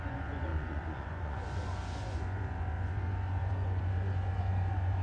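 Outdoor ambience at a soccer field: a steady low rumble with faint distant voices, and a brief hiss about two seconds in.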